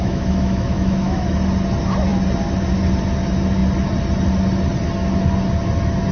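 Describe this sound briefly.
Steady cabin noise inside an Embraer EMB145 regional jet: the even drone of its two rear-mounted Rolls-Royce AE 3007 turbofans with a constant low hum under a broad hiss.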